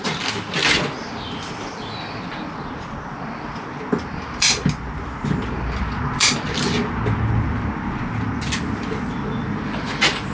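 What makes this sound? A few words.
scissors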